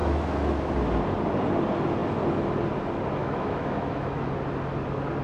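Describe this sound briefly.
Helicopter rotor and engine noise, loud and steady.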